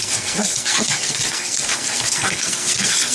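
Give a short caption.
A litter of four-week-old cream golden retriever puppies playing and trying out their first barks.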